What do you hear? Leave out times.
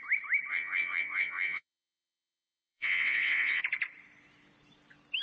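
Birdsong of chirps and long rapid trills, in phrases separated by short pauses.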